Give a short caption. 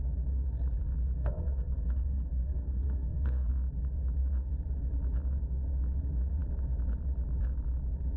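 Wind rumbling on the microphone of a moving bicycle's camera, mixed with the noise of bicycle tyres rolling over a paved path. The rumble is steady and loud, with scattered light clicks and knocks throughout.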